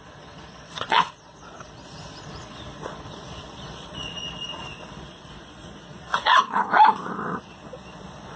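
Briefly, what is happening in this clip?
A dog barking in short, sharp barks, some single and some in quick runs of two to four, with pauses between.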